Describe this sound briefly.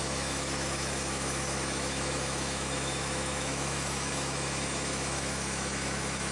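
Wood-Mizer LT50 Wide bandsaw mill running steadily, its engine humming while the band blade saws through a red oak log as the saw head travels along it.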